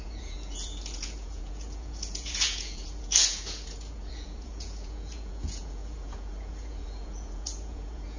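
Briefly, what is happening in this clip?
A chef's knife cutting through a red onion onto a plastic cutting board.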